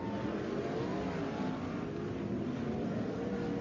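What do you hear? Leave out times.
A field of 360 sprint cars racing, their methanol-burning V8 engines rising and falling in pitch as they accelerate down the straights and lift for the turns, several engines overlapping at once.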